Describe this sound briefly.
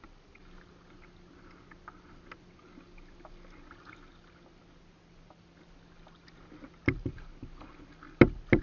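Kayak paddling on choppy water: light splashing and dripping against the plastic hull.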